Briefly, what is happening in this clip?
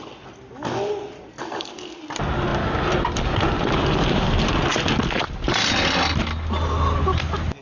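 BMX bike clattering and knocking on pavement as it is ridden, dropped and landed, over outdoor background noise.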